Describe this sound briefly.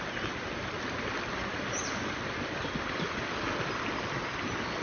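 Steady rush of stream water flowing over rocks.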